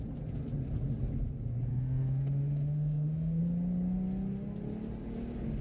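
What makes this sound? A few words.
car engine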